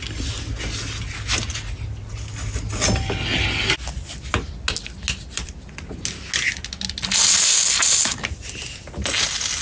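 WD-40 aerosol can sprayed through its red straw onto the crank bolt: a short hiss of a little under a second, about seven seconds in, with a few small clicks and taps of handling before it.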